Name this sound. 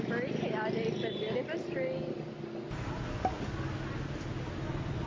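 street traffic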